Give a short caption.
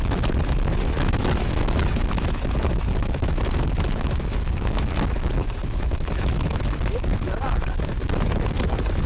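Bicycle trailer rattling and rumbling loudly as it is towed over a bumpy road, a dense, constant clatter with a deep rumble underneath.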